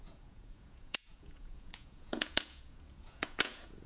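Sheet glass being nipped and snapped with hand pliers: about six sharp, separate cracks and clinks of glass, the loudest a little over a second in, some with a short ring after.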